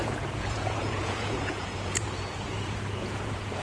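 Shallow stream running over a rocky bed, a steady rushing of water, with one sharp click about two seconds in.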